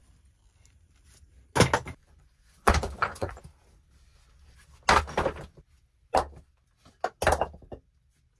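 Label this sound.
knocking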